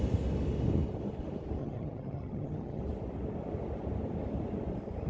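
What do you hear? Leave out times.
São Paulo metro train approaching through the tunnel and arriving in an underground station: a low rail rumble that grows steadily louder.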